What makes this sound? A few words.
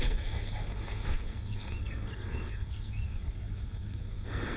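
footsteps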